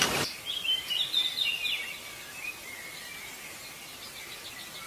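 Birds chirping over a steady outdoor hiss, with a cluster of quick, high chirps in the first half that thins out toward the end.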